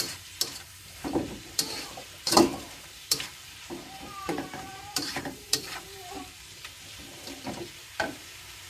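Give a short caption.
A plastic slotted spatula scraping and tapping against a nonstick wok as chopped pak choy is stir-fried, over a soft steady sizzle.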